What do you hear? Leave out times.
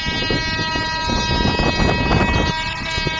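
Passenger train running with a steady rumble, heard from on board as it approaches a station.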